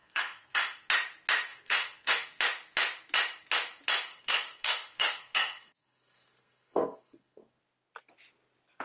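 A hammer striking the steel ring on the butt end of a chisel's wooden handle about fifteen times in a steady rhythm, some two and a half blows a second, each blow ringing. Then a single heavier knock and a few light knocks.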